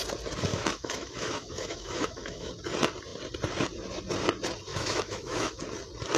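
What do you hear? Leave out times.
A person chewing mouthfuls of refrozen soft ice coated in matcha powder.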